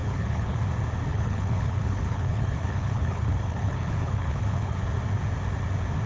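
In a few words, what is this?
hot air station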